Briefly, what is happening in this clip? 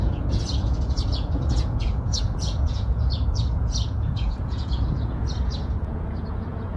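Birds chirping.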